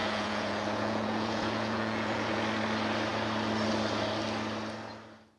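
Crawler bulldozer's diesel engine running steadily with a constant hum. The sound fades out about four and a half seconds in.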